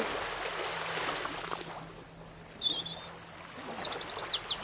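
A rush of water noise, then a small bird chirping in quick, high notes from about two seconds in, some of them dropping in pitch.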